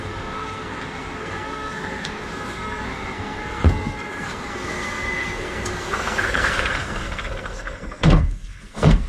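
A sliding glass balcony door and its curtain being handled as the door is shut: a single sharp thump about three and a half seconds in, then a few heavy knocks and fabric rustling near the end.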